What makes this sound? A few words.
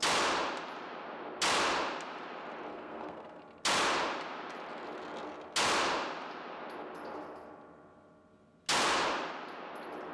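pistol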